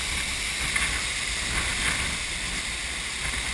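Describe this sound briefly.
Wind buffeting the camera's microphone, a steady low rumble, with a few faint clicks.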